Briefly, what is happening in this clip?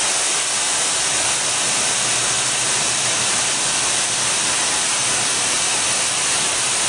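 Friction stir welding machine at work, its rotating tool traversing a seam in an aluminium plate with a hose nozzle aimed at the tool: a steady, bright, even hiss that does not change in level.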